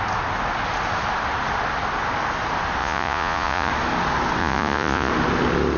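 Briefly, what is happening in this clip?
Steady wash of highway traffic noise.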